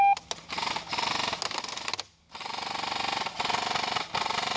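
Airsoft electric rifles firing long full-auto bursts, a rapid rattle, with a half-second pause just after the middle before the firing resumes. At the very start a loud held high note cuts off.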